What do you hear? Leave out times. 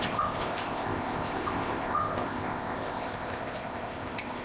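Construction-site din.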